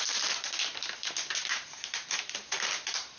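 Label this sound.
plastic bag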